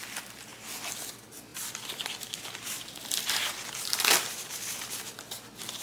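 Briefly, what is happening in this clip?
White plant shipping packaging being opened by hand and pulled off the plant: continuous crinkling with sharp rips and crackles.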